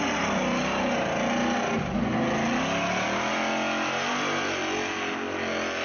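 Off-road race truck's engine revving hard under full throttle, its pitch climbing and dropping again and again as the driver gets on and off the gas.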